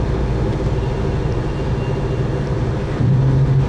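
Steady low background hum with faint steady tones, and a brief low tone rising out of it shortly before the end.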